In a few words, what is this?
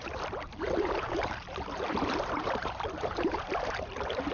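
kayak paddle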